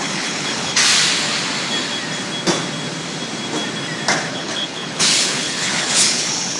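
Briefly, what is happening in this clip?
Automated tile-stack handling machine running along its track: a steady mechanical hum with a thin, high squeal that comes and goes.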